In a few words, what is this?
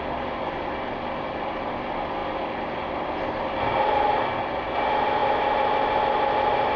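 milling machine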